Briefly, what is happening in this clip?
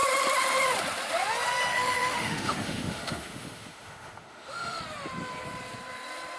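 Pro Boat Zelos 36 RC boat's twin brushless electric motors whining at speed on 6S LiPo power, with hissing spray off the hull.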